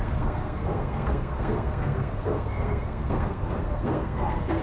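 A train running on the tracks close by, a steady low rumble with a few faint knocks.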